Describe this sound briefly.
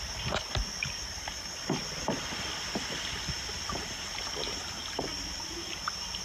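Steady high-pitched insect chorus in a night marsh, with scattered short knocks and splashes from someone wading through shallow water and wet grass.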